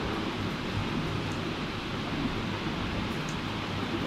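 Steady low hiss with a faint low hum: microphone room tone, with no distinct sound event.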